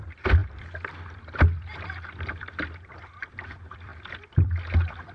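Kayak paddles dipping and splashing in sea water beside a double sea kayak, with water washing against the hull. A few sharp, loud slaps stand out, about half a second in, near 1.6 seconds and twice close together near 5 seconds, over a steady low rumble.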